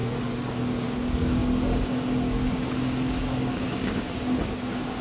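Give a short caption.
Passenger speedboat's engine running at a steady pitch under way, with wind and rushing water against the hull.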